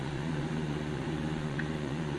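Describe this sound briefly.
A steady mechanical hum, like a fan or small motor running.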